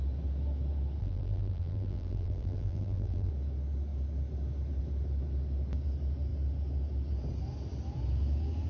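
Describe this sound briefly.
Cabin ride noise of a 2008 NABI 40-SFW transit bus under way, its Caterpillar C9 inline-six diesel giving a low, steady drone.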